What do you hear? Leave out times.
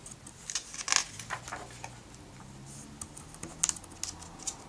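Pages of a printed comic book being turned one at a time.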